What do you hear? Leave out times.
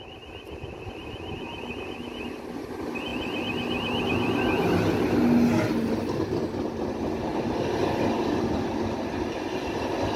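The Ankara Ekspresi passenger train passing through the station at speed.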